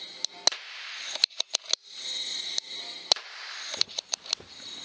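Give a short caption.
A rapid series of sharp cracks from an FX Impact MK2 PCP air rifle firing and pellets striking the target, some in quick clusters. They come over a hiss from the scope camera's microphone that starts and stops with each short clip.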